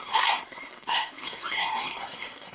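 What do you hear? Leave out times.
A flock of common cranes calling in flight overhead.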